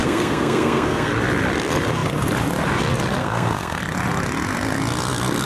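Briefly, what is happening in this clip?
Several motocross bikes racing on a dirt track, their engines revving up and down in overlapping rising and falling pitches as riders accelerate and shift.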